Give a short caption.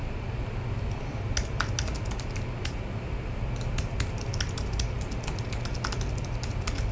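Computer keyboard typing in irregular bursts of keystrokes, mixed with mouse clicks, over a steady low hum.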